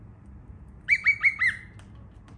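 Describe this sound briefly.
Baby cockatiel chirping in short bursts of quick repeated notes, four or five to a burst.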